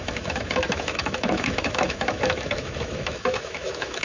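A quick, irregular run of light clicks and taps, several a second, over a faint steady hum.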